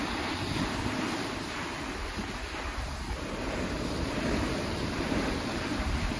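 Steady rushing noise of wind buffeting the microphone, with no distinct events.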